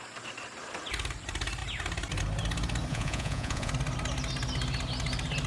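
An engine starts about half a second in and then runs steadily at idle with a low, fast, even chugging, as for the miniature toy tractor; birds chirp over it.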